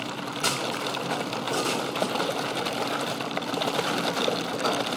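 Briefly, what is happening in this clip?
Air blown through a drinking straw into an iced drink in a plastic cup: fast, steady bubbling and gurgling through the liquid and ice.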